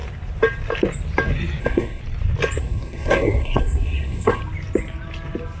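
Wooden spoon knocking against a metal cooking pot as liver stew is stirred, about eight irregular knocks, each leaving a short ring from the pot.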